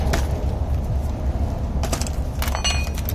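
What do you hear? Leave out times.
Metal hand tools clinking and rattling as they are handled: irregular sharp clinks, a few with a short metallic ring, over a steady low rumble.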